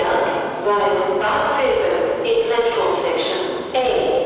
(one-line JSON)
{"title": "Gallus, Frankfurt, Deutschland - frankfurt, main station, sbahn department", "date": "2012-03-25 11:40:00", "description": "At the main station s-bahn tracks. The sound of the tunnel reverbing atmosphere and an announcemnt.", "latitude": "50.11", "longitude": "8.66", "altitude": "112", "timezone": "Europe/Berlin"}